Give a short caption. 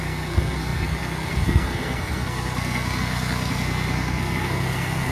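Kubota GB200 compact tractor's diesel engine running steadily while the tractor pulls a potato ridger through the rows.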